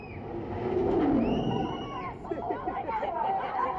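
Drop tower gondola plunging and braking with its riders aboard: a loud rushing sound swells about a second in and falls in pitch. Riders' screams and crowd voices run through it.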